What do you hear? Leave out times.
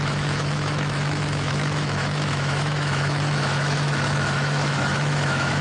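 Blown, alcohol-injected drag boat engine running at a steady speed, heard from the driver's seat over a constant rushing hiss.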